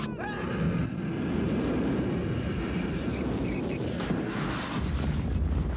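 Car crash and explosion from a film soundtrack. A siren wail cuts off about half a second in, and a long, loud rumbling blast follows.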